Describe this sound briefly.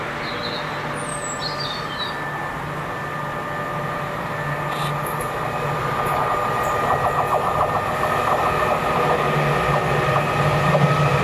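Class 70 diesel locomotive hauling a train of autoballaster hopper wagons, approaching and passing. The engine's drone.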